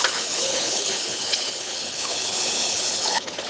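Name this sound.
spray can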